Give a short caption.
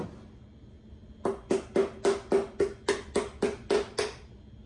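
An upturned jar of pasta sauce being smacked by hand to shake the sauce out: two knocks.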